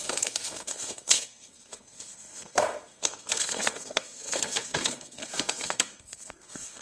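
A taped-up paper envelope being cut and torn open with a knife, the paper crinkling and rustling in irregular bursts as it is handled.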